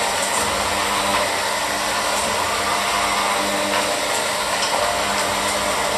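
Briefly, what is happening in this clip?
Electric hand mixer with dough hooks running steadily in a stainless steel bowl of dough.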